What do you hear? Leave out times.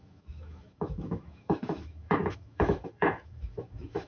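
Wooden rolling pin rolling back and forth over bread dough on a wooden tabletop.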